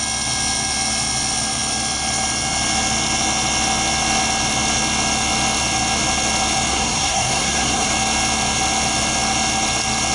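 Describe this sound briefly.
Laboratory ultrasonic test rig running steadily: a continuous whirring hum with several held high tones, from the circulation pump feeding the water tank and the probes vibrating under a function generator's drive.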